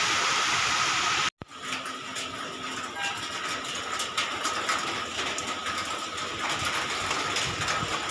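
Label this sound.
rain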